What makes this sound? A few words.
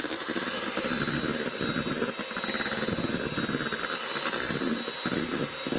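hand mixer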